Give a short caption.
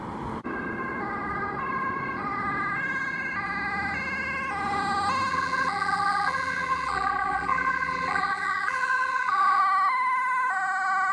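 Ambulance two-tone siren alternating between a high and a low note.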